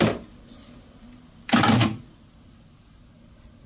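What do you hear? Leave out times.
Yamaha KX-380 cassette deck's transport mechanism clicking and clunking as its buttons are pressed.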